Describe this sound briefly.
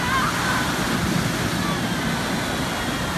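Ocean surf breaking and washing up a sandy beach in a steady rush of water, with wind on the microphone.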